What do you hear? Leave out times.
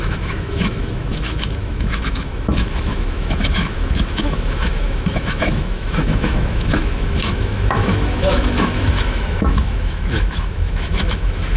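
A stone pestle grinding and crushing chilies, shallots and garlic on a clay mortar plate: scraping and rubbing, with scattered sharp knocks of stone on the plate.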